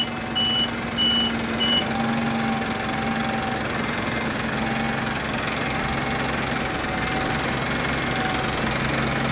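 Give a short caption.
Iveco Crossway LE city bus backing up.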